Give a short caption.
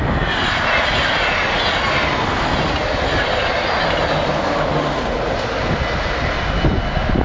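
Yellow-and-blue Dutch passenger train passing a level crossing.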